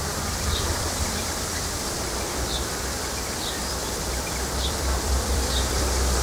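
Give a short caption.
Outdoor ambience.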